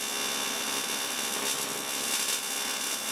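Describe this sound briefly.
TIG arc brazing a bronze motorcycle fuel-tank mount.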